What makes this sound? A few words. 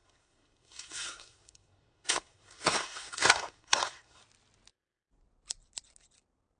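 copper wire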